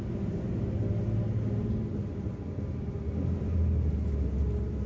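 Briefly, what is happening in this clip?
Steady low rumble of a moving city bus, its engine and road noise heard from inside the cabin.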